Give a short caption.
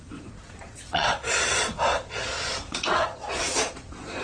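Close-miked mukbang eating sounds: a person chewing and smacking a spicy meal of tambusu and rice.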